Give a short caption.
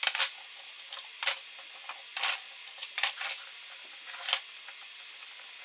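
Metal clamps clinking and clattering against each other and the bench as they are handled, in an irregular run of sharp knocks and rattles.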